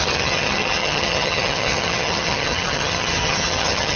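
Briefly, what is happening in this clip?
Rebuilt Merchant Navy class steam locomotive 35028 Clan Line working through the station.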